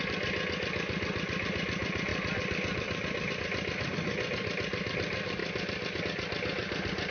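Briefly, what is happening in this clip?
A small engine running at a steady, unchanging speed, with a fast even pulse.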